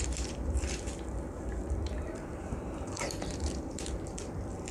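Close-miked eating of roast duck: a few wet clicks early on, then a bite into the duck piece about three seconds in, with crisp crunching from the skin followed by chewing.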